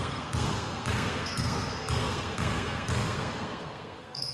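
A basketball bounced on a hardwood gym floor by a player at the free-throw line, about two bounces a second, ringing in the hall. The bouncing stops about three seconds in, as he settles to shoot.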